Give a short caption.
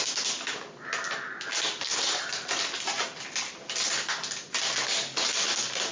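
Plastic packaging crinkling and rustling as hands handle and shuffle small bagged switches and socket modules.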